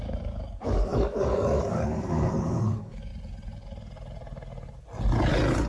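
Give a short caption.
A male lion growling over its meat while feeding.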